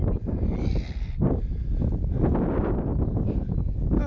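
Wind rumbling on the camera microphone, with a walker's heavy, out-of-breath breathing from a steep uphill climb.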